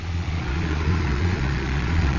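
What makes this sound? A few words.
bulldozer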